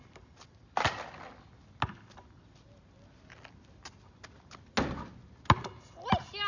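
A basketball bouncing on asphalt: about half a dozen separate thuds at uneven intervals, some followed by a short rattle. A young child's high voice comes in near the end.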